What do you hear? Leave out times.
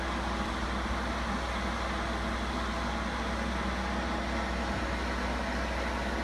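Vacuum excavation truck running its engine and vacuum pump, a loud, steady drone that does not change.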